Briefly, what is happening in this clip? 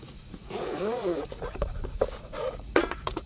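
Rustling of bedding and fabric as a person moves off a camp cot.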